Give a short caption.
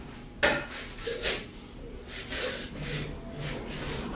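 A staff being swung and spun through the air: a string of short whooshes.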